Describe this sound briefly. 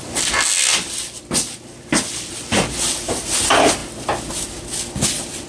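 Plastic meat packaging and paper rustling and crinkling as a package of pork chops is opened and handled. It comes in bursts.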